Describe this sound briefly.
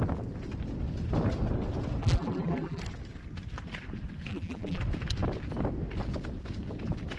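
Mountain bike descending a rocky, loose-stone trail.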